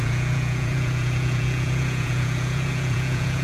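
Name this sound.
ATV engine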